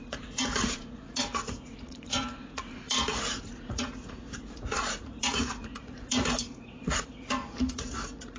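A metal slotted spoon stirring and scraping spiced tomato masala around a stainless steel Instant Pot inner pot during sautéing. The strokes are irregular, roughly one a second, over a faint sizzle.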